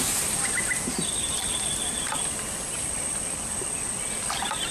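Insects buzzing with a steady high-pitched drone, with a few faint clicks scattered through.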